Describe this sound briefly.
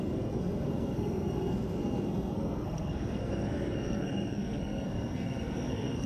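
Loud, steady rumble of a jet airliner's turbines on the apron, with a steady high whine over it.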